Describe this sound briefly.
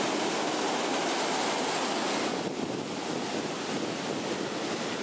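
Ocean surf breaking and washing up the beach.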